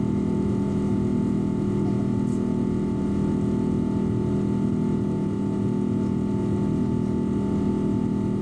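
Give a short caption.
Cabin noise of a Boeing 777-200 airliner in flight: a steady drone of engines and rushing air, with a strong low hum and a few fixed tones above it.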